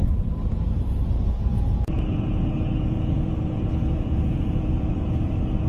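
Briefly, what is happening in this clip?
Steady low drone of engine and tyres inside a tour coach's cabin at highway speed.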